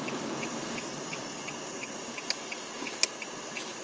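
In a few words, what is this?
turn signal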